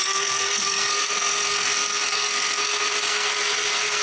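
JJRC Q63 RC truck's electric drive motor and all-plastic gearbox and driveshafts spinning the six wheels in the air, a steady whine at one pitch. It settles after a slight rise at the start and cuts off suddenly near the end. The throttle is on/off, so it runs at full speed or not at all.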